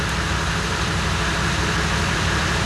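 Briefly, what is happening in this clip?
Steady engine drone with an even hiss over it.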